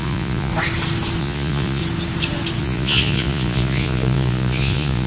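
Baby macaque giving a run of high-pitched squeaks over a few seconds, the first one sliding upward, over a steady low background hum.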